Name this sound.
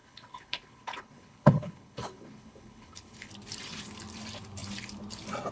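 pouring oil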